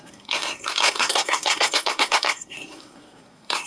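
Small pieces of costume jewelry clinking and rattling as they are handled on a table: a quick run of small clicks lasting about two seconds, starting about half a second in.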